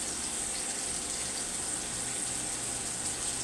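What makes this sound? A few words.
frying food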